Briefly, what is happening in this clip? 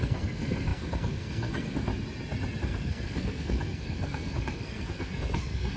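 Long freight train of 90-plus wagons rolling past.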